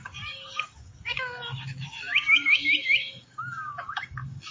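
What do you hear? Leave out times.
Indian ringneck parakeets calling.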